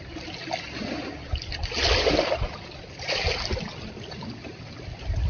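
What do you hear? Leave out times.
Sea water sloshing and trickling close to the microphone.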